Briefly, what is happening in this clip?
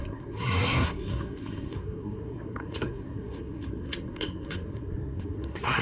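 Small-tool handling: a screwdriver bit seating in and turning out a folding knife's pivot screw, giving light scattered metallic clicks, with a few soft rustles.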